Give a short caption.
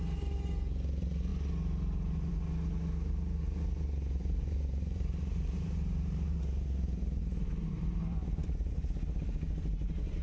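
Car engine and road noise heard from inside the cabin while driving slowly along a town street: a loud, steady low drone.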